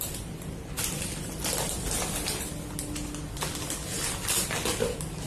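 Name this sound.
plastic mailer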